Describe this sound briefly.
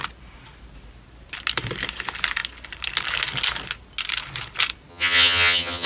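Metal spoon stirring and pressing white slime packed with small plastic ring beads in a plastic bowl: dense crackling and clicking as the beads knock together and the slime crinkles.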